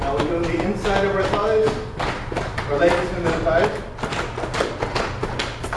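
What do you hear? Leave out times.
Cupped hands patting the body over and over in a qigong self-patting warm-up: a long run of quick, soft slaps, with voices talking quietly at times.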